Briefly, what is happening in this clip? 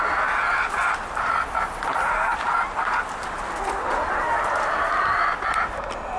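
Chickens clucking, many calls overlapping.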